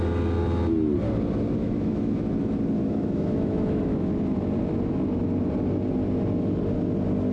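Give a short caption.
Sport motorcycle engine and exhaust cruising at a steady speed from the rider's seat.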